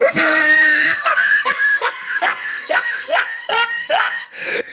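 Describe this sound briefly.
A woman laughing hard.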